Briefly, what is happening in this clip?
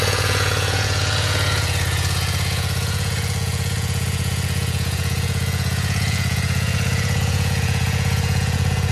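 BMW F900R's 895 cc parallel-twin engine idling steadily.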